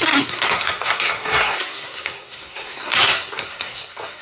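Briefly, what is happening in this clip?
Plastic bag and foil-lined paper bag crinkling and rustling as they are handled and the powdered aluminium is tipped into the bag of ammonium nitrate.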